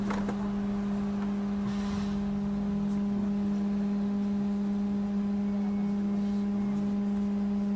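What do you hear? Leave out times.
Trolleybus's on-board electrical equipment giving a steady hum with several overtones, with a few faint clicks and knocks over it.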